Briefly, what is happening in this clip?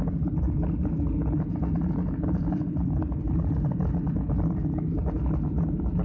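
Jet airliner's engines and airflow heard inside the passenger cabin during the climb just after takeoff: a loud, steady low rumble.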